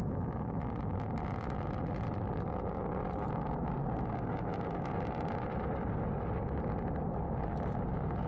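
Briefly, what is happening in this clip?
Atlas V 401 rocket's RD-180 first-stage engine heard from a few miles away: a steady, deep rumbling roar broken by irregular bursts of crackling.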